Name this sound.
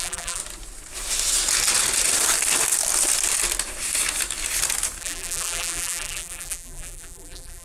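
tissue paper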